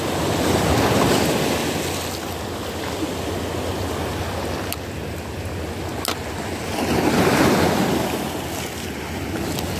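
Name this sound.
ocean waves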